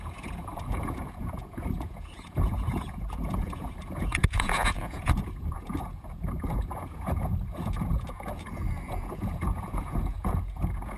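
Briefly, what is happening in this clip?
Wind noise on a GoPro's microphone and water splashing and slapping against the hull of a Malibu Extreme kayak as it is pulled through choppy water by a hooked tarpon, with a few knocks.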